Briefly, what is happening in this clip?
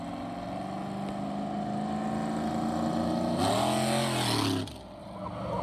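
A loud car accelerating hard along the road toward the listener, its engine note climbing steadily.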